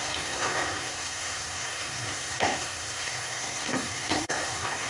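Battered spinach-leaf pakoras deep-frying in hot oil: a faint sizzle with scattered crackles and pops, one louder pop about two and a half seconds in.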